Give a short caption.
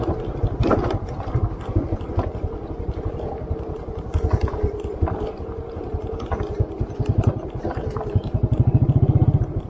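Small motorcycle running as it is ridden over a rough dirt track, with rattles and knocks from the bumps. In stretches a heavy low rumble swells over it.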